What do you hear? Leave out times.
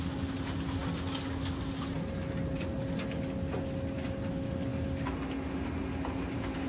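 Backers 2ta star screening plant running, with the steady drone of its Perkins 1204J diesel engine and drives. Soil and stones clatter through the star screen and off the conveyor in many small knocks.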